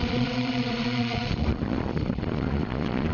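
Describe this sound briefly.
A drone's motors and propellers humming steadily, heard from the camera on the drone.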